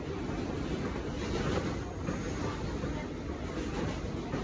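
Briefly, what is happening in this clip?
A New York City subway car running along the track, heard from inside the car: a loud, steady low rumble of wheels and running gear, with a few sharper knocks from the rails.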